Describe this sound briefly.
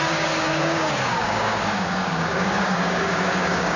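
UAZ-469 off-roader's engine revving hard while driving through mud.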